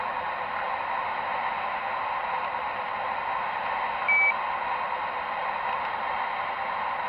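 Magom HRC metal RC excavator running, a steady hissing whine from its hydraulic pump and motors as the boom lowers and digs. A single short high beep cuts in about four seconds in.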